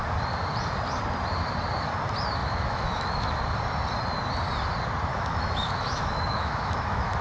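Steady rush of flowing river water, with thin high bird calls repeating over it.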